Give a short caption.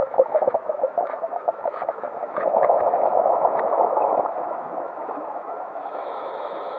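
Scuba diver breathing through a regulator underwater.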